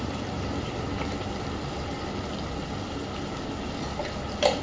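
Mutton and masala sizzling steadily in a cooking pot, with two short knocks near the end.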